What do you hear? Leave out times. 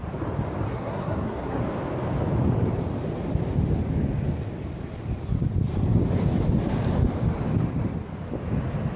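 Small surf washing up the beach, with wind buffeting the microphone.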